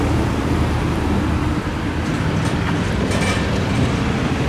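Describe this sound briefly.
Road traffic crossing the tracks.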